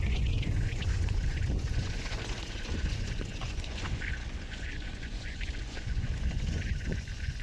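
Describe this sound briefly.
Wind buffeting an action camera's microphone on a mountain bike riding downhill over a dirt and gravel trail, with tyre noise and many small knocks and rattles from the bike over bumps.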